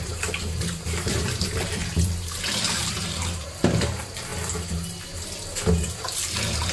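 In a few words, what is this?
water tap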